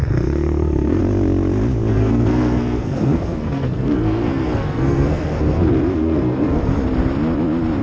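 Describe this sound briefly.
Motocross bike engine heard close up as it is ridden hard around a dirt track, revving up and falling off again and again.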